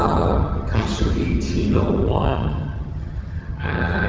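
A man talking to an audience through a handheld microphone, heard in a large hall.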